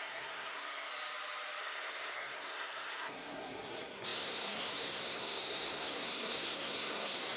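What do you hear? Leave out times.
Air-fed paint spray gun hissing in short stop-start bursts as the trigger is pulled and released, laying the last coat of clear.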